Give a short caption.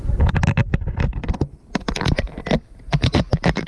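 Close hand-handling noise.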